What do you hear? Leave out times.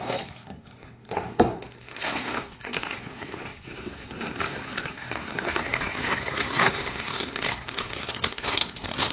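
Plastic bag crinkling and rustling as dry cake mix is poured and shaken out of it, with small crackles throughout.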